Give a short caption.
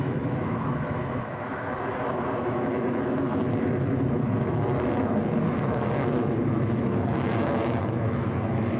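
F-14 Tomcat fighter jet engines running loud through a demonstration pass, the pitch of the sound sweeping as the jet moves past.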